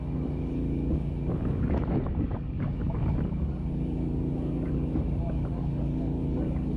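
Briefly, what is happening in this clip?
A grass-fire brush truck's engine running steadily.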